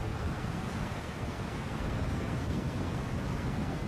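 Steady rushing of the bore tide's breaking whitewash.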